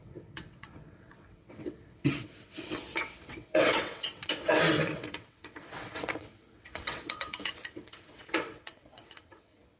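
Hand tools clinking and scraping against metal engine parts, in irregular clicks with a louder clattering spell about four to five seconds in.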